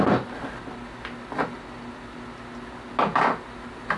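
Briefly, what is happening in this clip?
A few sharp metal clanks and knocks as a steel strut channel and tools are set down and moved about on a table.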